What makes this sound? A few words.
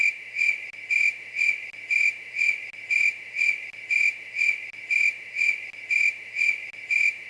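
insect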